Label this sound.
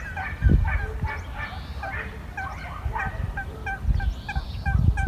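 fowl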